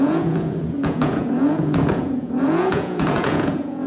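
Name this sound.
car exhaust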